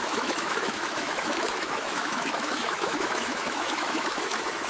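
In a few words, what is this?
stream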